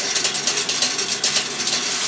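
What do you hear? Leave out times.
Korean rice-popping machine (ppongtwigi) running, its motor-driven drum spinning with a steady clatter of small ticks.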